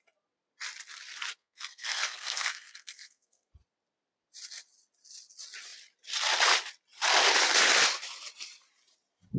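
A saree's fabric rustling as it is unfolded and spread out by hand, in several bursts, the loudest about seven and a half seconds in.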